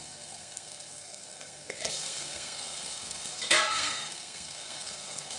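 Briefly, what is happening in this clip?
Onions frying and sizzling in a stainless steel pressure cooker.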